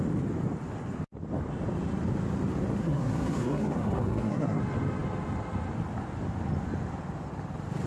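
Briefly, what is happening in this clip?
Wind rushing over the microphone of a camera moving through traffic, mixed with the low rumble of vehicle engines.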